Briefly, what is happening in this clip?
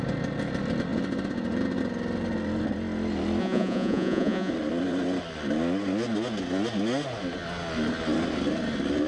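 Yamaha two-stroke dirt bike engine running under the rider while riding a rough, rutted trail, the revs rising and falling as the throttle is worked.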